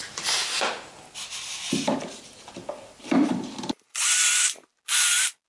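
Clamps knocking and rubbing as they are set on the plywood, then a Bosch cordless drill with a countersink bit runs twice for about half a second each, about four seconds in, drilling pilot holes into Baltic birch plywood.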